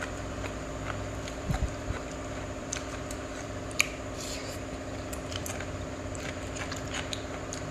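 A person chewing a mouthful of tam sua, spicy cucumber salad with soft rice noodles, with scattered small wet clicks and crunches, over a steady electric-fan hum.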